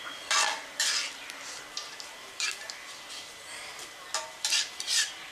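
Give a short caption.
Metal spatula scraping and knocking against the side of a large metal pot while stirring a simmering fish-head and sour-leaf curry.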